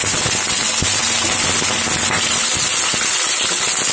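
Chopped onions, green chillies and tempering spices sizzling in hot oil in a pan, a steady hiss, with two sharp clicks about a second and about two seconds in.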